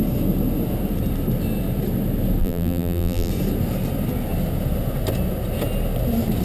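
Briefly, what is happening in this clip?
Cabin noise of a 2012 Jeep Wrangler Sahara on the move: a steady low rumble of its 3.6-litre Pentastar V6 and tyre and road noise, with a few light knocks now and then.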